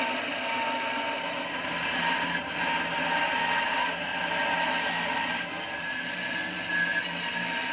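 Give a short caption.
Bench bandsaw running and cutting through a wooden lure blank along a traced outline, a steady saw noise with held whining tones.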